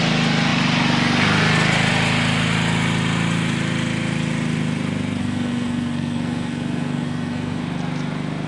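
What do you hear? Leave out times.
A large field of mountain bikes riding past at a race's mass start: tyre noise and riders' voices over a steady low hum.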